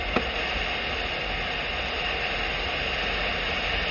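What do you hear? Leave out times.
Honda XRE 300 single-cylinder motorcycle engine running at a steady cruise on a dirt road, mixed with wind rushing past the handlebar-mounted microphone.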